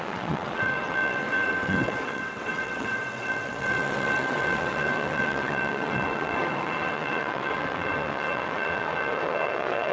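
Railroad grade-crossing bell starts ringing about half a second in as the crossing signals activate, with a low rumble of an approaching train underneath. Near the end, a train's multi-note chime begins to sound.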